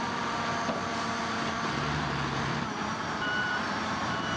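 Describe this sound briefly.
Diesel engines of a crawler bulldozer and AEC Mercury tipper lorries running steadily on an earthmoving site.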